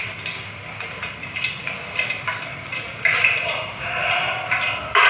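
Hot oil in a frying pan ticking and crackling as fried chicken wings are lifted out of it. A sharp clank of cookware near the end is the loudest sound.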